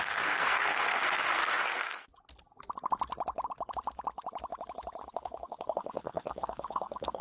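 Audience applauding, cut off abruptly about two seconds in. After a brief gap comes a fast, even pulsing tone of about ten pulses a second.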